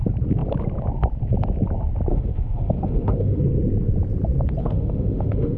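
Muffled underwater sound from a submerged camera: a dense low rumble with many scattered sharp clicks and crackles.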